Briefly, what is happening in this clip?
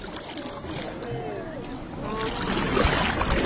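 Plastic paddle strokes in calm lake water from a small canoe.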